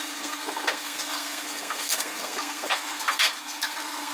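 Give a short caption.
Pencil scratching on a wooden board as lines are drawn along a metal ruler and square, with scattered clicks and taps as the metal tools are moved and set down on the wooden workbench. A steady low hum runs underneath.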